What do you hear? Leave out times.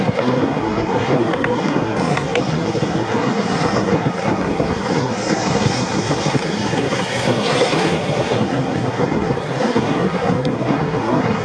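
Steady rushing travel noise of a moving vehicle, with wind on the microphone and a faint steady hum underneath.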